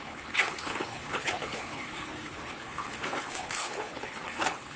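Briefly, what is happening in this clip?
Dry palm frond crackling and scraping on paving as two dogs chew and tug at it, with irregular sharp crackles that come thick at times and thin out at others.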